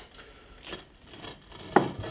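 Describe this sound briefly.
Scattered knocks, scrapes and rubbing from work on a cast iron fireplace: the mantel shelf is held in place while fire cement is worked in beneath it.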